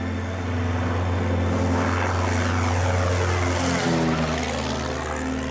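Cessna single-engine propeller plane at takeoff power, climbing out and passing low overhead. The engine and propeller drone grows louder, peaks as it passes about three and a half seconds in, then drops in pitch as it flies away.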